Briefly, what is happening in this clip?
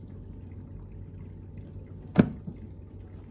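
Bosch dishwasher mid-cycle on its Pots and pans 70°C program: its circulation pump hums steadily while water sprays and splashes inside the tub.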